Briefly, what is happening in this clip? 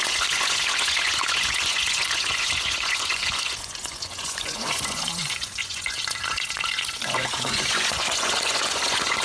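Whole pomfret shallow-frying in hot oil in a pan over a campfire: a dense crackling sizzle.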